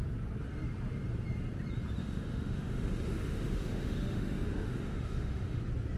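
Street traffic: cars and motorcycles passing on a rain-wet road, a steady low rumble of engines and tyres.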